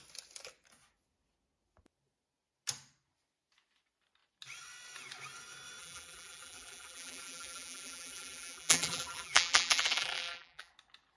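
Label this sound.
toy launcher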